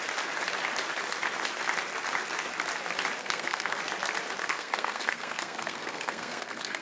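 Crowd applauding, many hands clapping at once in a dense, steady patter.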